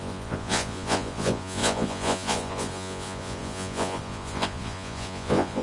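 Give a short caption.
Clear plastic planner cover rustling and crinkling as hands work a fabric planner cover into it.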